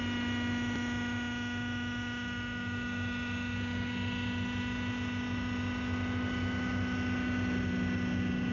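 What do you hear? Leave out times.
RC model helicopter's small engine running at a steady high pitch, with the rotor pulsing underneath.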